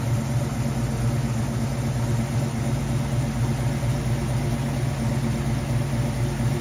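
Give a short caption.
Ford 331 stroker small-block V8 with a Comp XE274HR cam, short-tube headers and an H-pipe with Flowmaster mufflers, idling with a cammed exhaust note.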